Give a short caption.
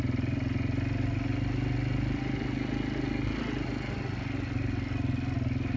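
Quad bike (ATV) engine running steadily under way over sand.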